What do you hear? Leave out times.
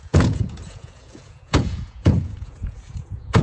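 Hands knocking down on the top of Nudura ICF foam blocks to seat their interlocking teeth onto the course below: six sharp thumps at uneven intervals.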